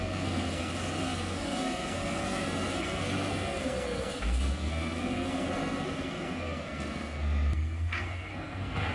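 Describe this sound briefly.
Heavy diesel earthmoving machinery working: a steady low engine drone that swells now and then, with wavering higher squeals over it and a couple of sharp knocks.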